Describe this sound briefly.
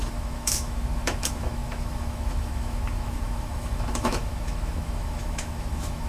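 Small screwdriver working the screws out of a laptop's bottom panel: irregular sharp clicks and light scrapes of metal tip on screw heads and the plastic case. A steady low hum runs underneath.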